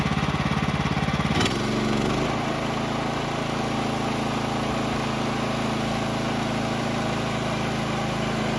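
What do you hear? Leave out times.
Woodland Mills HM130 MAX portable band sawmill with its gas engine running steadily.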